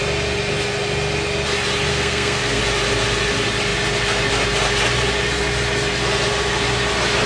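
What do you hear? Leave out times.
Pet grooming dryer blowing through its hose with the nozzle off, on a low setting to fluff-dry a puppy's face: a steady rush of air with a constant hum.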